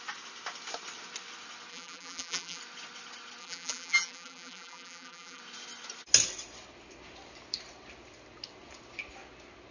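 Metal kitchen tongs clicking and tapping against a stainless steel stockpot while dumplings are lowered in: a scatter of light clicks, with one louder knock about two thirds of the way through.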